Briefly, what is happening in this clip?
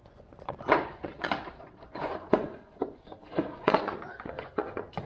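Irregular knocks, clicks and scrapes of hands fitting bolts and plastic parts around a side-by-side's airbox and frame.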